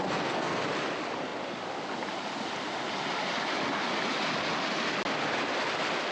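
Sea surf breaking and washing up the beach in a steady rush of noise, swelling and easing as the waves come in.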